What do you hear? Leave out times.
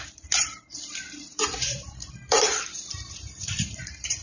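Utensils scraping and clinking against a stainless steel frying pan as minced pork and herbs are tossed together, in quick irregular strokes.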